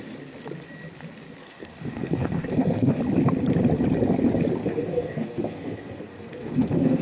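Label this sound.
underwater breathing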